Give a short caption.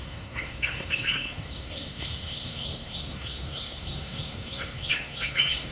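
Forest ambience: insects trilling steadily at a high pitch.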